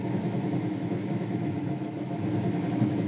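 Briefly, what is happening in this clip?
1962 Ford F-350 engine running as the truck is driven, heard from inside the cab.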